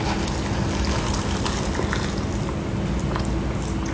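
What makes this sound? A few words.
pouring water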